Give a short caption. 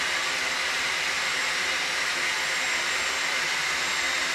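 Steady rushing whir of a small electric blower motor, with a faint high whine running through it.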